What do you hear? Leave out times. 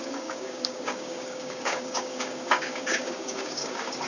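Small metal throttle body parts clicking and tapping as they are handled and fitted together by hand: irregular light clicks.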